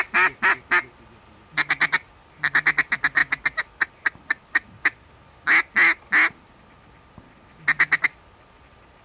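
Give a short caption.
Mouth-blown duck call sounding runs of loud duck quacks.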